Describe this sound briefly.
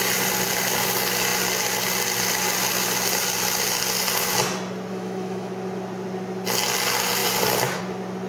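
AC stick welding with a 3/32-inch 7014 rod on a Lincoln Electric buzzbox transformer welder at 115 amps: a steady arc crackle over the welder's low AC hum.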